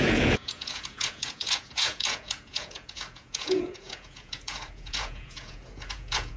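A brief steady hiss cuts off abruptly, then come faint, irregular metal clicks and ticks, a few a second, as a spanner works the nut on a battery cut-off switch's terminal stud to tighten the cable lug.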